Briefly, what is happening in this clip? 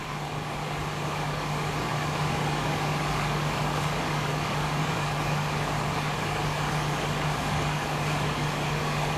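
Steady fan hum from an Ender-3 3D printer with its nozzle heated, with a sheet of paper rustling and sliding under the nozzle now and then, the paper test for the nozzle-to-bed gap during bed levelling.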